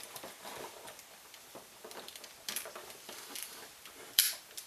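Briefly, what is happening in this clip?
Irregular clicks and taps of metal prongs and a hard plastic plug body being handled and fitted together, as a 30-amp three-prong dryer plug is put back together.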